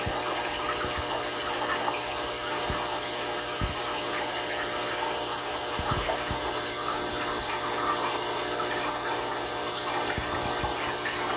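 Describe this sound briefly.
Steady trickle and hiss of running water in an aquarium.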